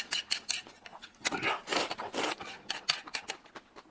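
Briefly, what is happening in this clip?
Close-miked eating: noodles slurped in repeated short, loud bursts, with chewing and small mouth clicks in between.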